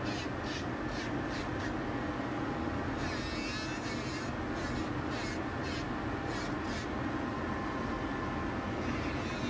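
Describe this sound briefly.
Cordless Dremel rotary nail grinder running with a steady whine.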